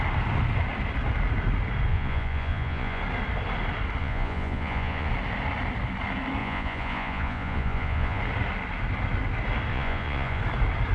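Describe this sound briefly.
Fat-tyre electric bike riding over packed snow: steady wind buffeting on the microphone and tyre noise, with the electric motor's steady high whine throughout.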